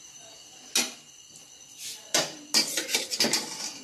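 A metal spoon knocking and scraping against an aluminium cooking pot: one sharp knock about a second in, a louder one a little past the middle, then a quick run of clinks and scrapes.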